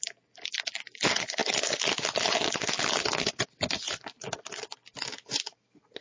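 Foil wrapper of a Yu-Gi-Oh! booster pack crinkling and tearing as it is opened by hand. A dense crackle with a sharp, loud burst about a second in lasts about four seconds, then thins to scattered crinkles that stop near the end.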